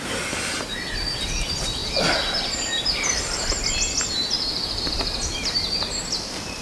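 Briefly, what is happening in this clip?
Forest ambience with small birds chirping and trilling, many short high calls throughout. A few brief knocks and scuffs from the climber moving on the rock break in now and then.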